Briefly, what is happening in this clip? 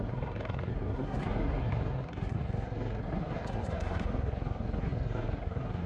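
MV-22B Osprey tiltrotor in conversion mode, nacelles tilted up, its two prop rotors and Rolls-Royce Liberty turboshaft engines running with a steady, deep rotor thrum and engine noise.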